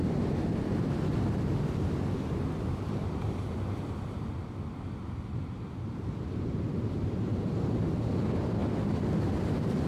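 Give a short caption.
Steady rushing wind noise buffeting the onboard microphone of a DJI Avata FPV drone in flight.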